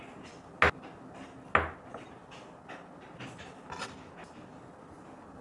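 Two sharp clacks of cookware and utensils being handled on the kitchen counter, about a second apart, the second ringing briefly; then a few lighter clicks and soft handling sounds.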